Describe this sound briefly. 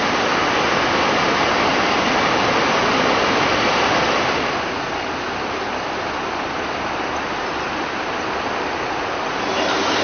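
Steady hiss of parked Mercedes-Benz Citaro buses, with no clear engine note. It changes abruptly several times as one stretch of sound gives way to another.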